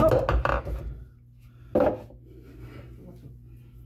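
Kitchen handling sounds of dishes and cupboards: clattering knocks in the first second, then a single sharper knock about two seconds in, with a low steady hum under the quiet that follows.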